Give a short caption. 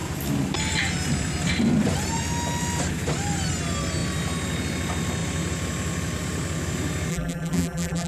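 The motor of the powered shed-moving equipment whining as it works.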